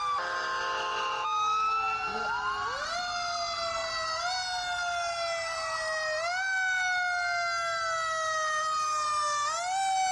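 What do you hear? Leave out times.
Several emergency-vehicle sirens sounding at once from a passing ambulance and fire trucks.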